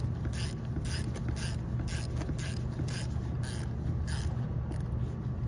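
Hand ratchet wrench clicking in quick repeated strokes, about three a second, as it snugs down a nut on a hydraulic pump's intake screen housing; the clicking stops a little past halfway.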